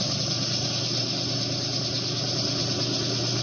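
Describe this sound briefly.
Gryphon AquaSaw XL diamond band saw running, its blade cutting through a coral colony with a steady hiss over the motor's hum.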